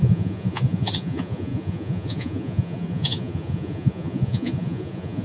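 Computer mouse button clicking, about once a second. Each click is a quick double tick of press and release, faint over a low room hum.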